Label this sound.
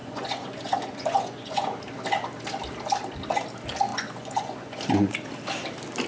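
dog drinking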